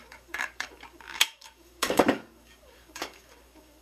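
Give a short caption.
Tin snips cutting thin sheet-metal roof flashing: a run of short, sharp metallic snips and clicks.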